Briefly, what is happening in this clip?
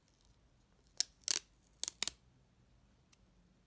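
Clear protective plastic film being peeled off a new AirPods charging case.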